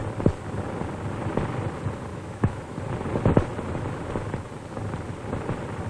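Surface noise of an old film soundtrack: steady hiss with a faint hum and a few scattered sharp crackles.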